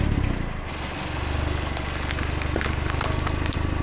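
A car engine running steadily at low speed as a tyre rolls over a row of plastic tubs. Sharp cracks come in the second half as the plastic splits and gives way.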